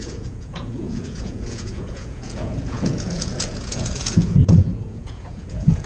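GAN356X 3x3 speedcube being turned fast, its plastic layers clicking and clacking in quick runs. There is a loud thump about three-quarters of the way in and another near the end.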